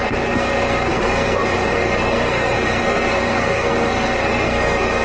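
Steady electrical hum with hiss, and two faint clicks about half a second in.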